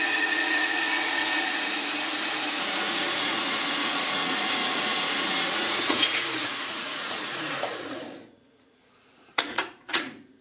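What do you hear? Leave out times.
Scheppach portable metal band saw running and cutting through a rusty square steel tube.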